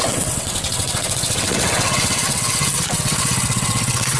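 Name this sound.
boat engine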